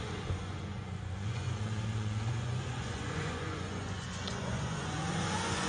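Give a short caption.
Off-road 4x4's engine revving up and down several times, its pitch rising and falling, as the vehicle strains to climb an obstacle it cannot get over.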